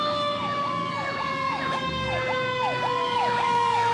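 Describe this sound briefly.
Fire truck sirens on arrival.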